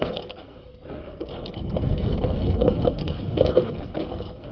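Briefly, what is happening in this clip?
Downhill mountain bike clattering down a rough dirt trail: the frame and chain rattle, a fast mechanical clicking runs throughout, and sharp knocks mark each bump and drop.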